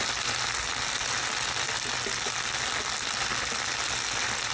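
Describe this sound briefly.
Fusilli pasta in tomato sauce sizzling steadily in a non-stick frying pan on a gas stove as coconut milk is poured in, an even frying hiss with a few faint ticks.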